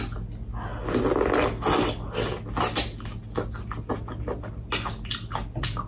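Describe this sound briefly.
A person chewing and eating seafood-boil food, with many short crunching and clicking mouth sounds coming irregularly.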